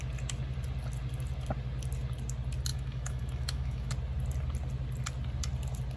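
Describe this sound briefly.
A cat chewing and lapping wet cat food in gravy from a plate: a run of small, irregular wet clicks, over a steady low hum.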